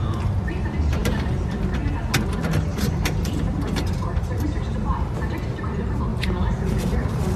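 A few faint clicks and handling noises as the car's ignition key is turned to power the stereo, over a low steady hum.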